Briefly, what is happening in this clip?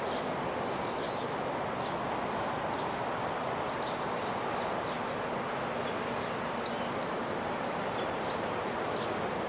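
Outdoor nature ambience: birds chirping over a steady wash of noise that slowly swells and eases.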